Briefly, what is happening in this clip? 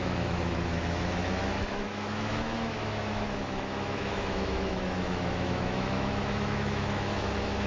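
Paramotor engine and propeller running in flight, a loud steady drone whose pitch wavers with the throttle.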